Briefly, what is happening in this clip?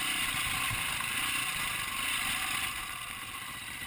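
Off-road motorcycle engine running at varying throttle over a rough rocky trail, with clatter from the bike and a few sharper knocks.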